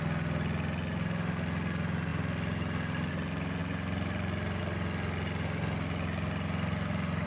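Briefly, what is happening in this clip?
Yanmar YM2700 small tractor's diesel engine running steadily under load as it hauls a trailer loaded with sacks of rice.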